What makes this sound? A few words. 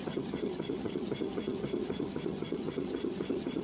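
forging hammer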